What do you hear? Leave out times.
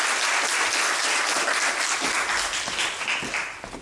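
Audience applauding.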